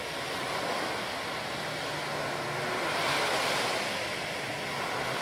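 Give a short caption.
Small waves breaking and washing up a sandy beach.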